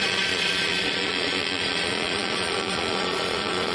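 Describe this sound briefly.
Engine of a Diabolo radio-controlled model airplane in flight. Its pitch wavers and glides up and down as it manoeuvres.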